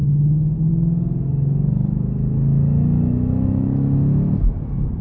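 2017 Mustang GT's 5.0 Coyote V8 with a Ford Performance cat-back exhaust (a Borla S-Type with a resonator-less X-pipe), heard from inside the cabin while accelerating. The exhaust note climbs steadily in pitch for about five seconds, then drops away abruptly near the end with a brief low thump.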